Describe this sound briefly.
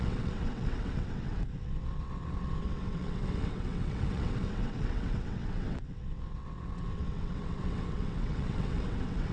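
A motorcycle engine running at a steady cruise under heavy wind rush on the microphone, heard from the rider's seat.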